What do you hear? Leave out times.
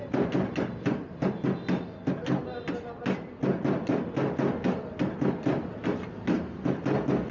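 Metal spatula rapidly chopping chicken shawarma meat on a steel tray.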